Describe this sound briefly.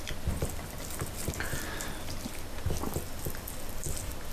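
A hand rubbing and patting olive oil into a raw ribeye steak on a wooden chopping board: irregular soft, wet slaps and squishes.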